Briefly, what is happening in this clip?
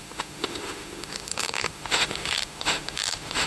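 T-handle hand auger boring into a short log section.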